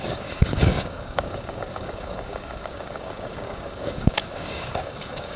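Low rumble of wind on the microphone over shallow water, broken by two sharp knocks, about half a second in and again about four seconds in.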